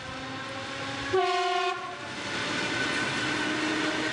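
ET2M electric multiple unit approaching and passing close. Its horn gives one short blast about one and a half seconds in, and the rolling noise of its wheels grows louder as the cars go by.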